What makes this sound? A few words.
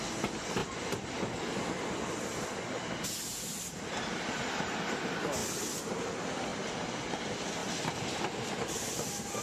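train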